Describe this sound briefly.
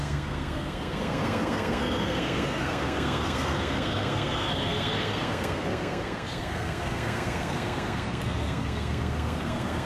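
Busy city street traffic: engines running in a steady din, with vehicle horns tooting now and then.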